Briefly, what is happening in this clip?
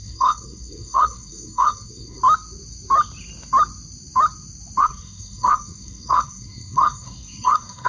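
White-breasted waterhen (ruak-ruak) call, most likely a recording played through a small speaker as a trapping lure.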